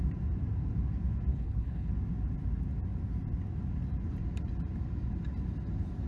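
Steady low rumble of engine and airflow noise inside the cabin of a Boeing 777-200ER on final approach.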